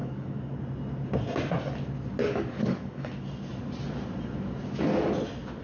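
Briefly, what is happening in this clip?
Kitchen handling noises: several knocks and clunks of things being set down and moved.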